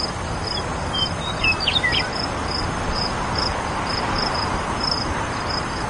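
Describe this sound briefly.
Crickets chirping steadily, a stream of short high chirps over low background noise.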